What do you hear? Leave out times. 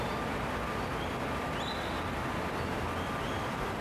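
Outdoor ambience with a steady hiss and a bird calling.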